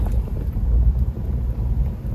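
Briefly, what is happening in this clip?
Low, uneven wind rumble on the microphone, with a few light clicks as metal skewers are handled.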